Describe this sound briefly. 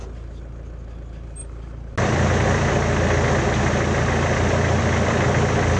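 Off-road 4x4 vehicles' engines running over rough ground, in edited clips.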